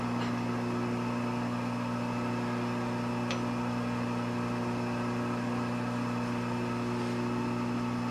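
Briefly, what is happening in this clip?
Pratt & Whitney Model B lathe running with a steady electric hum.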